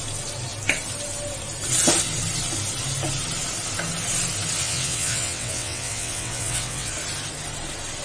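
Boneless mutton pieces dropped into hot oil with fried garlic, sizzling hard as they go in about one and a half seconds in, then sizzling steadily while a spatula stirs them in the metal pot with small clicks and scrapes.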